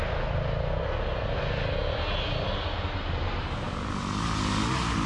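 Dirt bike engines running in a steady drone, with an engine revving near the end.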